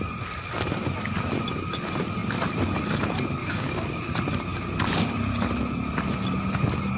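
Footsteps walking along a dirt-and-gravel path, an irregular run of soft steps, over a steady high-pitched insect drone.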